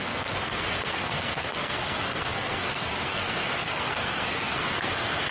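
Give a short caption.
Steady rain falling, with scattered sharper drop hits through it.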